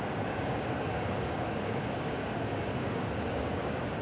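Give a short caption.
H5 series Shinkansen pulling in along the platform and slowing, a steady rush and rumble of the train running past.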